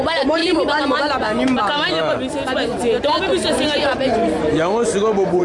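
Speech only: several people talking over one another in loud chatter.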